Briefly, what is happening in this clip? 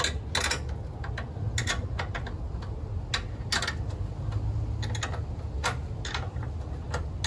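Irregular clicks and ticks of a wrench loosening the handle-mounting bolts on a Toro Power Max HD 828 snow blower.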